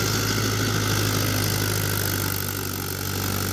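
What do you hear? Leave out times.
Mahindra Yuvo 575 tractor's three-cylinder, 46 hp diesel engine running steadily under load with a strong low hum while it drives a rotary tiller through wet paddy mud.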